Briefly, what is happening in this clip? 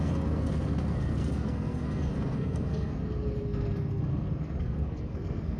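City transit bus heard from inside on a ride.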